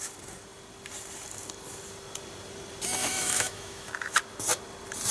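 Nikon Coolpix S7000's zoom lens motor whirring for under a second as the lens retracts, a little over two and a half seconds in, followed by a few small clicks. The lens travels smoothly now that its lens error has been repaired.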